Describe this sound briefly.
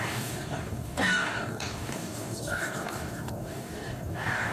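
A woman's sharp, audible breaths and gasps, about six short irregular bursts.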